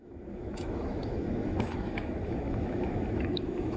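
Steady low outdoor rumble that fades in over the first second, with a few faint clicks and knocks.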